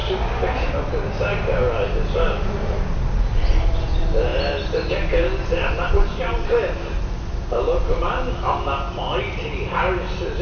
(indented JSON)
{
  "title": "Jacksons Ln, Scarborough, UK - olivers mount road racing ... 2021 ...",
  "date": "2021-05-22 11:03:00",
  "description": "bob smith spring cup ... classic superbikes practice ... dpa 4060s to Mixpre3 ...",
  "latitude": "54.27",
  "longitude": "-0.41",
  "altitude": "144",
  "timezone": "Europe/London"
}